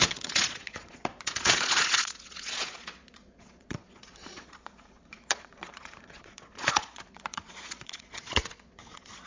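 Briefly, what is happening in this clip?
Cardboard Topps hanger boxes of baseball cards being torn open, and the cellophane-wrapped card stacks inside crinkling in the hands. It comes in irregular bursts of tearing and rustling with scattered clicks.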